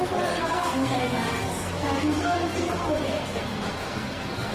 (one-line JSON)
{"title": "Tokyo, Chiyoda, Yurakucho - bustling alley", "date": "2013-03-26 21:37:00", "description": "sounds from one of the alleys in busy Ginza district, lots of people around, restaurants and bars as well as pachinko parlors are full, streets vibrant with night life.", "latitude": "35.67", "longitude": "139.76", "altitude": "18", "timezone": "Asia/Tokyo"}